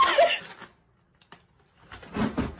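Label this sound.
box on stairs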